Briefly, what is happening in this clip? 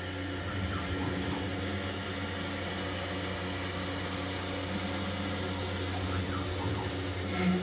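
Robland CNC drilling machine running with a steady hum.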